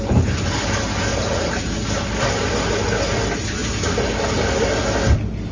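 Water running steadily from a kitchen tap, cut off abruptly about four and a half seconds in.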